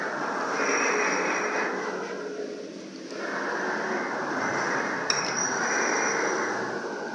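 Road traffic noise swelling and fading twice, as two vehicles pass one after another, with a light click about five seconds in.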